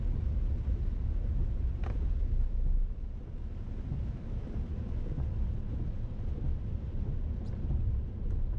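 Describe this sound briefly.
Steady low rumble.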